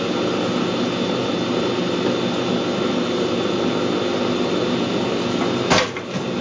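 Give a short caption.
Metal lathe running slowly in low gear at 45 RPM, lead screw turning and half nuts engaged, as the carriage feeds the threading tool through a light first screw-cutting pass: a steady mechanical hum.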